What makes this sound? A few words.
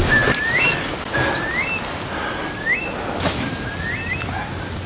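bird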